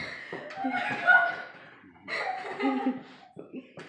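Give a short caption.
Several people laughing and exclaiming excitedly.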